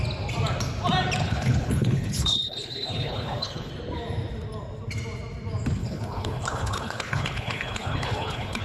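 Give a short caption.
Basketball bouncing and dribbling on a wooden gym floor, with players' voices calling out through the echo of a large sports hall.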